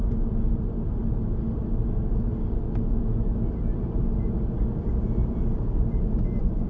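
Steady low rumble of tyre and engine noise heard inside a car cruising on an expressway, with a constant low hum and one faint click a little before the middle.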